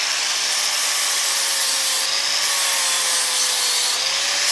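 Angle grinder with a flap disc grinding weld lumps off a cast aluminium oil sump: a steady rasping hiss over a faint, steady motor whine.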